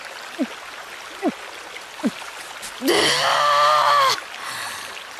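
A young woman's drawn-out moaning sigh, a little over a second long with a wavering pitch, about halfway through. Under it runs a steady sound of flowing water like a stream, with three short falling blips before the moan.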